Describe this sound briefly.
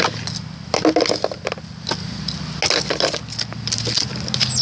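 Slime being squeezed and worked in the hands, making irregular squelching clicks and pops, over a steady low hum.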